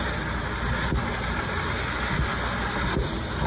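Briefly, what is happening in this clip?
Wooden spoon stirring shredded cabbage and tomatoes in a metal pot over a steady soft sizzle of frying, with a dozen or so sharp knocks of the spoon against the pot at irregular intervals.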